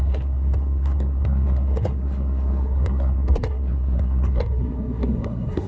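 Low, steady rumble of a car driving, heard from inside the cabin. It eases off about five seconds in, and faint scattered ticks sit above it.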